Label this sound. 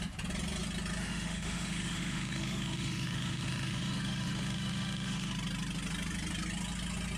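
telehandler engine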